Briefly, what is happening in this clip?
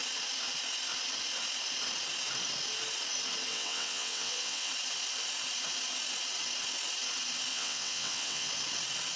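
CNC vertical milling machine running a drilling program: a steady high hiss and whine from the spindle and machine, with a few faint ticks.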